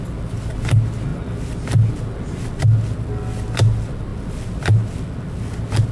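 Topps Chrome trading cards being flipped one at a time through a stack in the hands: seven soft taps, about one a second, as each card is moved from the front of the stack to the back.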